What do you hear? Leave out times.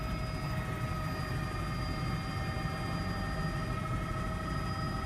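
Bell 206 JetRanger helicopter heard from inside the cabin: its Allison 250 turboshaft whine and rotor noise run steady and loud, with several constant high tones over a dense low rumble. The helicopter is on a slow descending approach to land.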